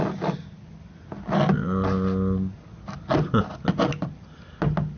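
Light clicks and knocks of metal lawn-mower carburetors being picked up and handled on a wooden table, a series of short sharp taps in the second half. A man's low steady hum is held for about a second near the middle and starts again near the end.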